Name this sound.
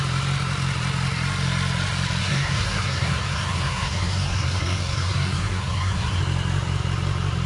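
motorcycle engine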